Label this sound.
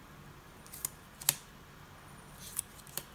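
trading cards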